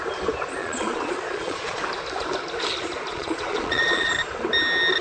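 Gloved hand scraping through loose dirt and gravel, then a Garrett pinpointer probe beeping twice near the end, a short steady tone and then a longer one, signalling metal in the hole.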